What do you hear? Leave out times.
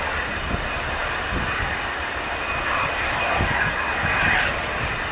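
Boeing 747-245F's four jet engines at takeoff power during the takeoff roll: a steady, loud rumble with irregular low gusts.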